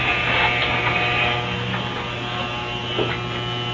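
Corded electric hair clippers running with a steady hum as they shave hair off a head.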